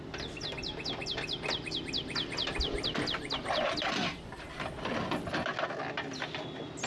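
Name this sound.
ticking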